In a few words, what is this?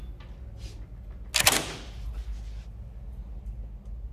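door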